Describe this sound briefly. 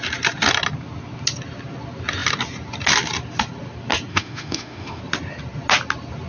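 Plastic DVD case being opened and the disc pulled off its centre hub: a series of sharp clicks and snaps with some rustling of handling.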